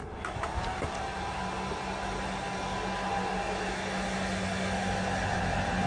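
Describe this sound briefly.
Handheld hair dryer blowing steadily, drying a layer of spray paint.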